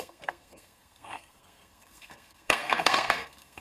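Socket wrench on a long extension working a nut loose inside an OMC Cobra sterndrive lower unit: metal clinks and clanks, with a short flurry of them about three seconds in as the loudest part.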